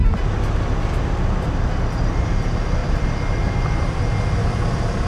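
Passenger train carriages passing close by: a steady low rumble with rushing noise, and a faint thin squeal in the middle.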